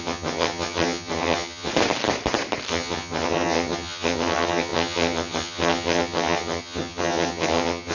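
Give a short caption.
Fireworks going off.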